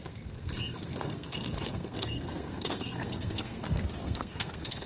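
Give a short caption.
A child's plastic tricycle rolling over rough asphalt, with someone walking along behind it.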